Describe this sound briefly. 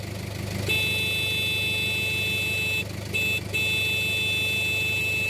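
Vehicle horn held down in long steady blasts over a running engine, sounded to scare a flock of birds off the field.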